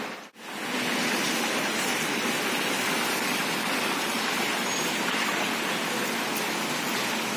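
Steady outdoor hiss of street and car-park noise. It drops out sharply for a moment about half a second in, then carries on unchanged.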